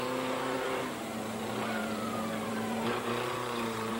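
Demolition derby cars' engines running hard and revving, with a thump about three seconds in.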